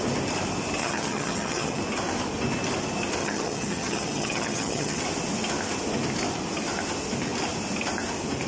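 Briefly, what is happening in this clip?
Paper cup making machine (4 oz cups) running steadily, with continuous mechanical clatter and rapid small clicks.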